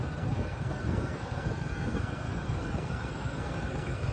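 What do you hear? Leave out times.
City street traffic heard from a moving motorbike.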